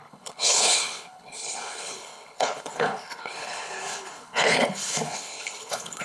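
Water from a kitchen tap splashing into a stainless steel sink in bursts as a hairbrush is rinsed under it, with two sharp knocks about half a second apart a few seconds in.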